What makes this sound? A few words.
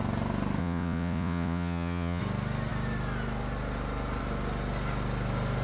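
lawn tractor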